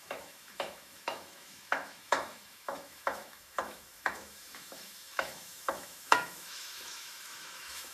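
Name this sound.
stirring wok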